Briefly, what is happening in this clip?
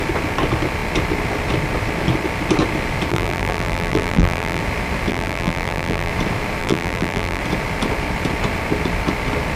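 Small scattered clicks and taps of hands working on an AR-style rifle's parts.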